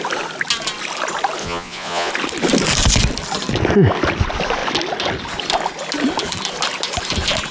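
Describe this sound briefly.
Shallow river water splashing and sloshing around a wading angler fighting a hooked fish.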